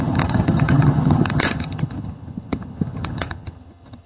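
Wood fire in a mesh fire pit crackling, with irregular sharp pops and snaps over a low, steady rush. It dies away to near silence over the last second or so.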